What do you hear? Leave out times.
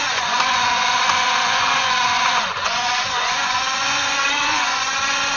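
Electric drive motor and gearbox of a Dickie-Simba RC snow groomer whining steadily as it drives, the pitch dipping briefly several times as the tracks take load.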